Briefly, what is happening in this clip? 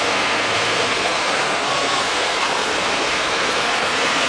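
Heavy storm rain and runoff making a steady wash of water noise, with cars driving through standing water on the flooded street.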